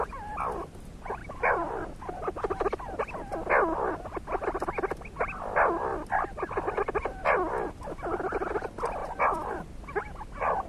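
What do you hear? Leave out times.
See-see partridge calling: a continuous run of short, rapid notes, repeated one after another with only brief pauses.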